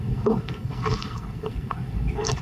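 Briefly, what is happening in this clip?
Slime being squeezed and worked by hand, with faint wet squishes and scattered small pops and crackles as air bubbles in it burst.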